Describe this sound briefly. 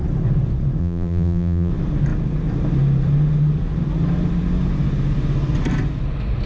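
Toyota Tacoma pickup driving along a rocky dirt track: a steady low rumble of engine and tyres on gravel, with a few clicks.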